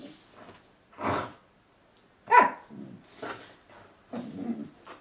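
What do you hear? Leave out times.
Two dogs play-fighting ("bitey face"), giving low growls and short barks.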